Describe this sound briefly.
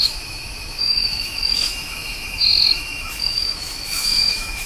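Crickets chirping faintly.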